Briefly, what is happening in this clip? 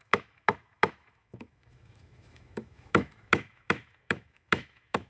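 A forged 80CrV2 steel blade chopping into an oak log.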